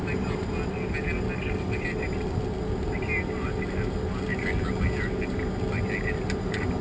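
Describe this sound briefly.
Steady drone with a low hum in the cockpit of a Bombardier Challenger 605 business jet on the ground, with short, thin snatches of voice coming and going.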